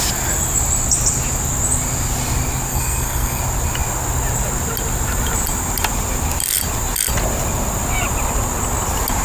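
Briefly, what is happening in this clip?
Steady high-pitched insect chorus, one even note held throughout, with a few scattered short clicks.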